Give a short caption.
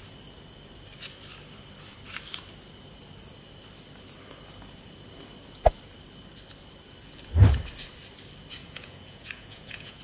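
A sheet of paper being folded and creased by hand against a tabletop: soft, intermittent rustling and scraping of paper.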